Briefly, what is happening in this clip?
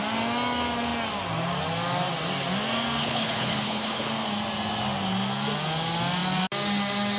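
Several chainsaws running at once while carving wood, their engine pitch rising and falling as the throttles open and close.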